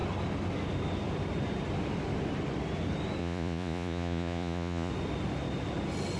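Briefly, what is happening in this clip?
Emergency-vehicle sirens wailing, rising and falling again and again, over a loud, steady rumble of idling fire-truck engines and street noise.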